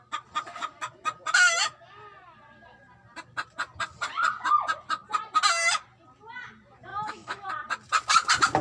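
Domestic hen cackling: runs of rapid clucks that build three times into a long, loud squawk. This is the noisy call she makes when she is about to lay an egg.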